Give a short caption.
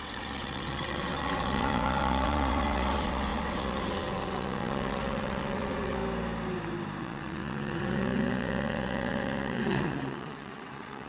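Diesel engine of a 1986 Peterbilt 310 front-load garbage truck idling steadily.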